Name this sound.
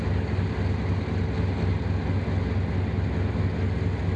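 aircraft engine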